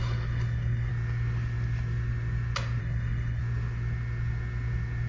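Steady low hum, with one sharp click about three seconds in.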